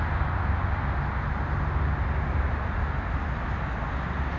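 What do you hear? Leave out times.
Bombardier Dash 8 Q400 turboprop at takeoff power as it rolls and lifts off: a steady deep propeller drone and rush of engine noise.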